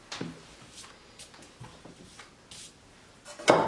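Soft rustling and light taps of hands handling thin sheets of rolled baklava dough on a wooden board, with one louder knock that rings briefly near the end.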